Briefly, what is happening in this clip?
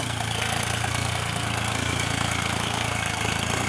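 Swaraj 735 FE tractor's three-cylinder diesel engine running steadily under load as it drags its implement through a flooded paddy field.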